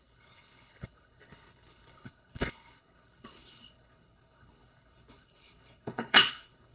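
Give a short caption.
Pencil lead scratching along a ruler on drafting paper in four or five short strokes.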